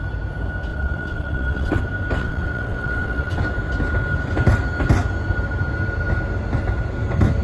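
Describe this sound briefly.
Red locomotive rolling slowly past on yard track.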